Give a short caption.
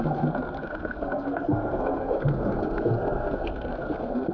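Muffled underwater water noise picked up by a submerged camera.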